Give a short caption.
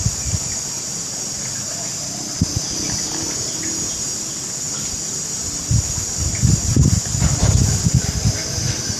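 Steady high-pitched chorus of insects.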